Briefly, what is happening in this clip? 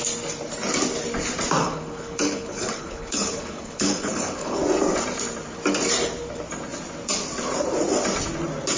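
Metal spatula scraping and clinking against a black iron kadai as a thick curry is stirred, in irregular knocks and scrapes.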